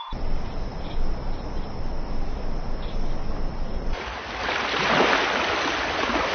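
Tropical forest ambience with insects making a steady high-pitched trill for about four seconds, then a louder rushing hiss that cuts off abruptly near the end.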